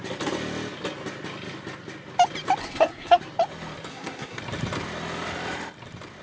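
TVS XL100 moped's single-cylinder four-stroke engine running while riding, a steady low hum. Partway through come five short high beeps in quick succession, and the sound drops in level about five and a half seconds in.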